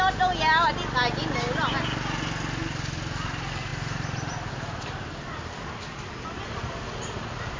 Soundscapes > Urban
Pai Walking Street Market – Endless Waves of Motorbikes
Recorded at Pai Walking Street market, Thailand, around 5:30 PM. Numerous motorbikes continuously arrive to meet vendors for deliveries, forming an endless flow through the street. Within this dense traffic, voices of people working, rustling plastic bags as goods are packed, and occasional bird calls reveal the everyday rhythm of life inside the chaos.
motorbikes, market, field-recording